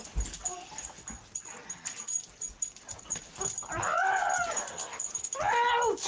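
A dog giving two drawn-out cries during rough play, each rising and then falling in pitch, about three and a half and five and a half seconds in, over short knocks and scuffles of the wrestling.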